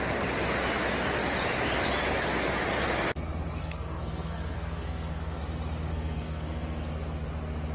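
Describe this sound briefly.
Creek water rushing over shallow rapids, a loud steady hiss.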